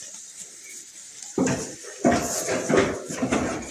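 Hay rustling and crunching as a goat pulls at it and eats close to the microphone, starting about one and a half seconds in after a quiet start.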